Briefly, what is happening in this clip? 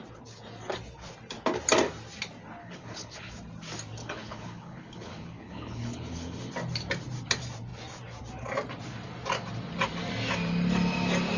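Satin fabric rustling, with scattered light clicks, as thin plastic boning is pushed through a sewn channel in the fabric.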